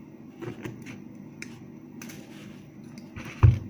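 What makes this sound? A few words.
pliers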